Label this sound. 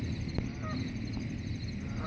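goose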